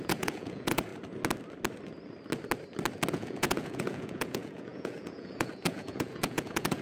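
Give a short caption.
Aerial fireworks display: a rapid, nearly continuous run of sharp bangs and crackles from bursting shells.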